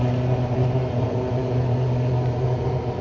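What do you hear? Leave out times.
Steady low machine hum with a few higher tones held over it, unchanging throughout.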